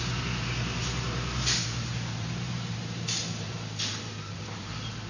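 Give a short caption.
A heavy engine running steadily with a deep hum.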